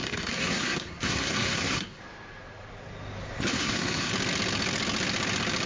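Impact wrench hammering on the lower rear shock absorber bolt of a Lada Niva, undoing it, in rapid bursts: two short runs, a quieter stretch about two seconds in, then a long run from about halfway. The bolt comes loose easily.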